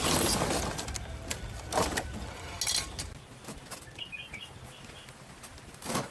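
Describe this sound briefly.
A few short rustling and scraping noises as an old wooden table frame is handled and turned over. Faint bird chirps come through in the background.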